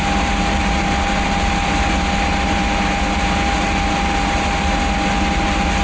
Railway tracks near the station at night. Dispatchers' negotiations. Passage of a freight train. Passage of a diesel locomotive.
Recorder: Tascam DR-40
Place: Omsk railway station.
Recorded at 2014-05-02.